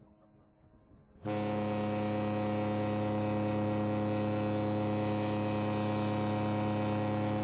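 Ship's horn sounding one long, steady blast of several held tones. It starts suddenly about a second in, after a moment of near quiet.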